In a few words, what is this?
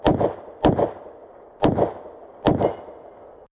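pistol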